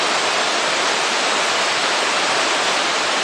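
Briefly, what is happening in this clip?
A river in spate pouring through rapids and over a waterfall.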